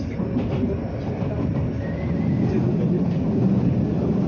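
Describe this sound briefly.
Electric commuter train running along the track, heard from inside behind the driver's cab: a steady rumble of wheels on rail and the running gear.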